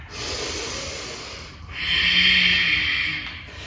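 A woman's long, audible deep breath, starting about two seconds in and lasting about a second and a half, over a faint hiss of breath before it.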